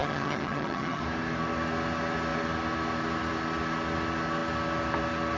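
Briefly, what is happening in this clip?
MultiPro TIG 200A-SA inverter welder switched on and idling: a steady hum made of several even tones.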